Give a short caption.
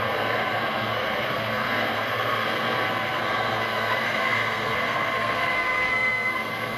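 Southern Pacific diesel freight locomotives working uphill, a steady engine drone that grows louder as they approach.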